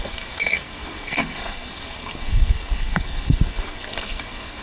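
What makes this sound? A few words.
inflatable boat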